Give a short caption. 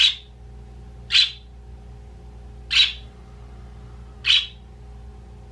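Budgerigars chirping.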